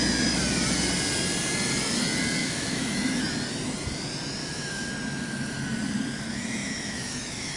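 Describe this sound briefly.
Tarantula X6 drone's propellers and motors whining in flight.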